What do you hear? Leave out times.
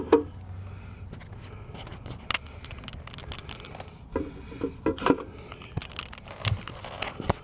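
Hands taking apart an outdoor security light fixture: scattered clicks, scrapes and rattles of its plastic and metal parts.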